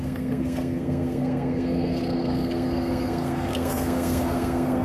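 Boat motor running at a steady pitch, a low even hum that grows slightly louder.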